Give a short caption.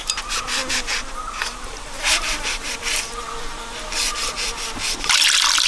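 Insects buzzing.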